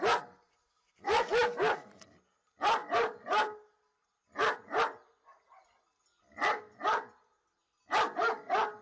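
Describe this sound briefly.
Dogs barking: loud, sharp barks, often two or three in quick succession, with short gaps between.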